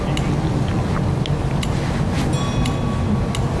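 Fireworks popping faintly: a handful of sharp, irregular cracks spaced about half a second to a second apart, over a low steady rumble.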